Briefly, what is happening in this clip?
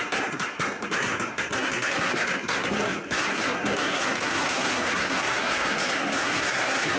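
A long string of firecrackers laid on the ground going off in rapid, loud bangs.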